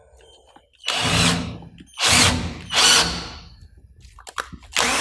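Power drill with a countersink bit chamfering the mouth of a drilled hole before tapping, cutting in several short bursts.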